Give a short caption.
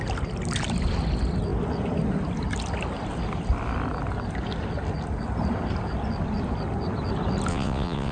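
Small lake waves lapping at the shoreline, with wind rumbling on the microphone.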